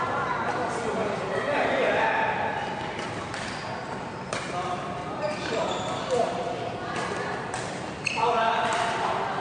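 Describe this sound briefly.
Badminton rackets striking a shuttlecock during doubles rallies, sharp cracks at irregular intervals echoing in a large hall, with short high squeaks of shoes on the court mat in the later part.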